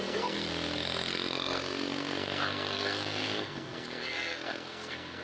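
A motor vehicle engine running steadily close by, with faint voices over it; the engine sound drops away about three and a half seconds in.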